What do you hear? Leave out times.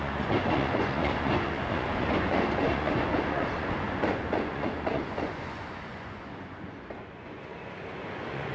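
Class 47 diesel locomotive running past.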